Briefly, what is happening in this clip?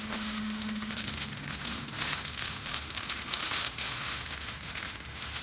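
Hands massaging a person's neck and jaw, rubbing over skin and hair against the headrest cover: a continuous soft, irregular crinkling and rustling.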